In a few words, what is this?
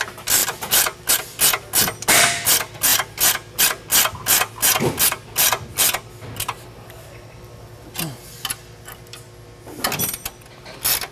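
ratchet wrench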